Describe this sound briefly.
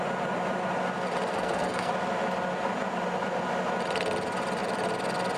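Metal-turning lathe running at a steady speed, its geared headstock giving a steady whine made of several tones.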